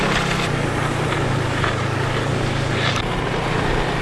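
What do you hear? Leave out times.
Snowmobile engine running steadily under way, its pitch shifting with the throttle.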